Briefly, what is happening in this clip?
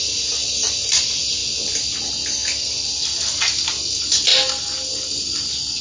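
A steady, high-pitched chirring of crickets or similar insects. A few sharp taps sound over it.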